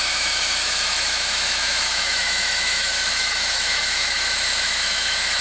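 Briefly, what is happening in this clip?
DeWalt sliding miter saw running and cutting through a thick rough-sawn wooden beam, a loud steady whine of motor and blade in the wood.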